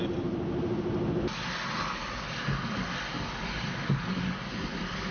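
Steady drone of a car driving, heard from inside, with a steady hum. Under one and a half seconds in it cuts abruptly to a steady hiss with a few soft low thumps.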